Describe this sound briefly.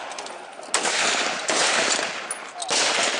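Rifle shots on an outdoor range.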